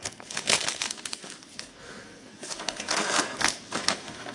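Small plastic Lego pieces clicking and rattling as a hand picks through them on a tabletop, in two flurries of sharp clicks with a quieter gap between.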